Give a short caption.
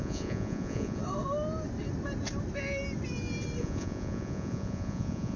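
Steady road and engine noise inside a moving car's cabin, a constant low rumble.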